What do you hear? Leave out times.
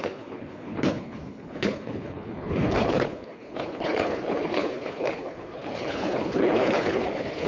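Fireworks going off nonstop: many sharp bangs from aerial shells and firecrackers overlap with continuous crackling.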